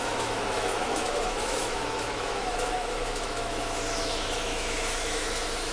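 Cabin noise inside a Mercedes-Benz Citaro G C2 articulated city bus under way: a steady rumble of drivetrain and road. A faint whine falls in pitch around the middle.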